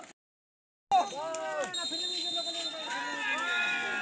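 Players shouting and calling across an open football pitch, with a steady high-pitched tone running under the voices from about two seconds in. Near the start the sound cuts out completely for almost a second, then comes back abruptly.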